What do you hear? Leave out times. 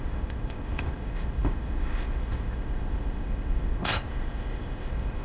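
Tea-making handling sounds: scattered clinks and knocks of a white enamel teapot, its lid and a glass cup.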